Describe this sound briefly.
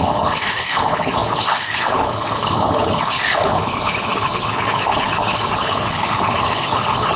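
Inalsa espresso coffee maker's steam wand frothing milk in a mug.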